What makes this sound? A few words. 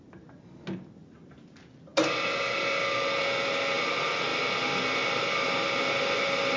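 drill press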